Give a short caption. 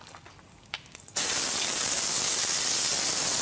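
Steak searing in hot oil in a cast-iron skillet.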